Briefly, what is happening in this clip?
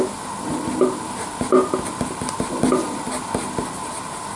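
Coloured pencil scratching faintly on paper in short, irregular flicking strokes, with a few sharper ticks among them.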